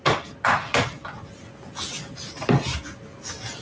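Small objects being handled on a tabletop: a few sharp light taps and knocks, three close together near the start and another about two and a half seconds in, with some soft rustling between them.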